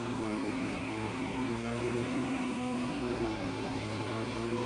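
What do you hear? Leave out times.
Small engine of portable track-maintenance equipment running steadily.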